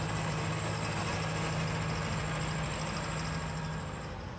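Mahindra Arjun tractor's diesel engine running steadily as it pulls a loaded grain trolley, a steady low hum that fades away in the last second or so and then cuts off.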